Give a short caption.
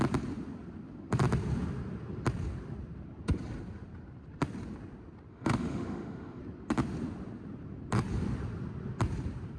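Fireworks display.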